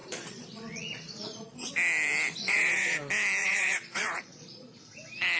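Crow chick begging for food with harsh, loud squawking calls, several in a run around the middle and another near the end, with quieter calls between.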